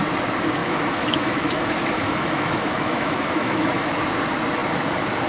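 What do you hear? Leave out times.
Steady trickle of water into a shallow muddy pool.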